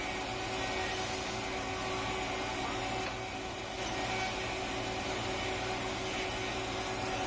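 Industrial woodworking machinery running steadily: a continuous dense drone with several steady hum tones, easing slightly for a moment a little over two and a half seconds in.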